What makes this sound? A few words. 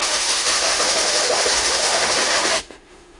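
shoe brush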